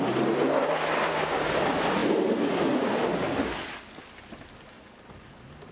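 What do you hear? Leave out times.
Toyota 4x4's engine working under load as the truck crawls over a rough trail.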